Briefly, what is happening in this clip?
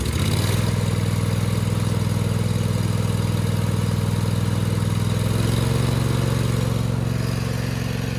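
Small gasoline engine driving a fire-truck water pump, started with the switch on, a little throttle and some choke.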